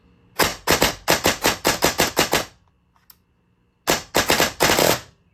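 Airsoft electric rifle with an 18:1 DSG gearbox and SHS motor fired on semi-auto with rapid trigger pulls. A quick string of about a dozen sharp shots, roughly six a second, comes first, then a shorter string of six or seven about four seconds in.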